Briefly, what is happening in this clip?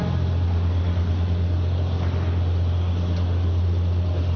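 Tour boat's engine running with a steady low drone as the boat moves off from the dock.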